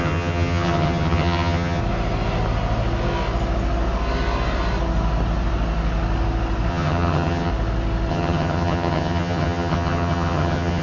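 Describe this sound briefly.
A diesel engine running steadily, its speed stepping up and down a few times as it works.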